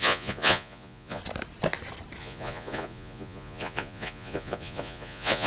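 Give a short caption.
Paper envelope being torn open and handled.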